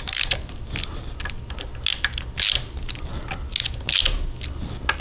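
Hand ratchet clicking in about five short bursts, with lighter metallic ticks between, as the cam cover screws on a Sportster engine are run down snug.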